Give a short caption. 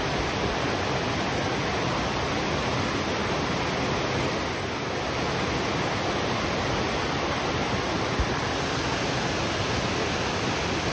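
Mountain stream rushing and splashing over boulders: a steady, even roar of water.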